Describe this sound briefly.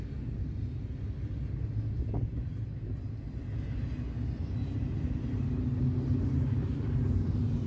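BNSF double-stack container train of loaded well cars rolling past: a steady low rumble of steel wheels on rail.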